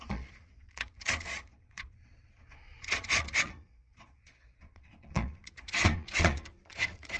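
Hand screwdriver turning screws into a gas water heater's sheet-metal casing, giving several short bursts of scraping and rubbing of metal on metal, bunched together in the second half.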